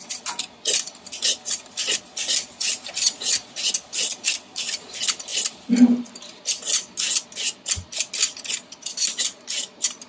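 Y-shaped vegetable peeler scraping the skin off a potato in quick repeated strokes, about three a second.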